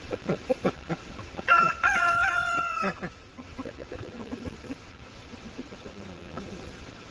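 Rooster crowing once, about one and a half seconds in, a single loud call lasting about a second and a half. Before it comes a quick run of short, low calls from the poultry in the pen.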